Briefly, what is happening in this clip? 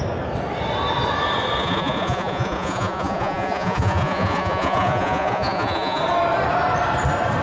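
Indoor volleyball game sounds on a hardwood court: sneakers squeaking, a few sharp thuds of the ball being struck, and players' and spectators' voices, all echoing in a large hall.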